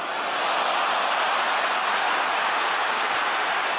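Football stadium crowd noise, swelling about a second in and staying up as an attacker dribbles through the defence toward goal.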